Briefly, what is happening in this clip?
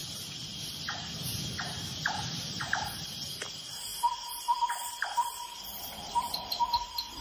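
Night-time insect chorus with a steady high-pitched drone.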